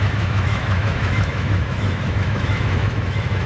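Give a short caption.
Freight train boxcars rolling past with steel wheels squealing on the rails.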